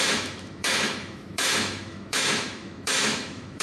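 Repeated hand-hammer blows on the steel steering tie rod end of a New Holland 7500 tractor's front axle, driving the seized joint out of its arm. Six evenly spaced metallic strikes, about one every three-quarters of a second, each ringing briefly.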